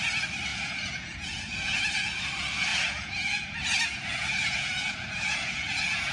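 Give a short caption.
A large flock of little corellas screeching and chattering together in a dense, continuous chorus.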